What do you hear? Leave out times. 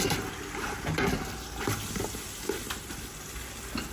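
Chicken pieces sautéing in oil and oyster sauce in a stainless steel pot, sizzling steadily, with irregular knocks and scrapes of a utensil stirring against the pot.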